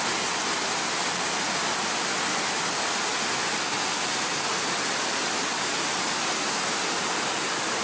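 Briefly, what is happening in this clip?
Water falling in sheets down the walls of the 9/11 Memorial reflecting pool into the basin, a steady, even rush of cascading water.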